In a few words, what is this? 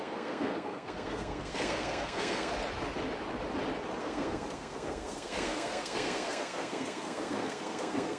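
rainstorm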